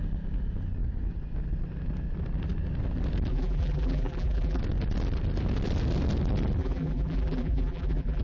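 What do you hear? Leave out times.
Honda Africa Twin CRF1000L's parallel-twin engine running on the move.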